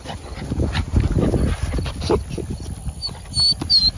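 Footsteps and rustling on grass, close to the microphone, with a few short high squeaks about three seconds in.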